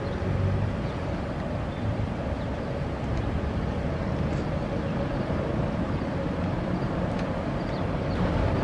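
Steady outdoor background noise: a low rumble with hiss and a faint, even hum.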